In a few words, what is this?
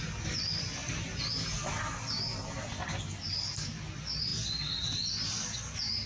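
bird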